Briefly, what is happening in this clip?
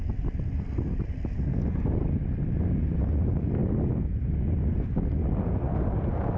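Wind buffeting the microphone and mountain bike tyres rumbling and rattling over a dry dirt trail on a fast descent. The noise is loud and continuous, rising and falling with the terrain.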